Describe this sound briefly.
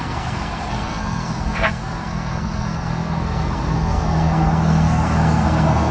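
Low, steady engine hum of a motor vehicle, growing gradually louder.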